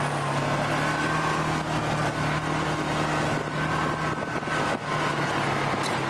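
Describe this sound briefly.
Off-road vehicle engine running at a steady pitch while driving along a rough dirt trail, with the rumble of the tyres on the track.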